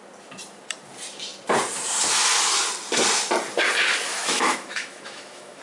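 Cats playing with an open cardboard box on a hard floor: rustling, scraping and knocking of the cardboard in irregular bursts, starting about one and a half seconds in and lasting about three seconds.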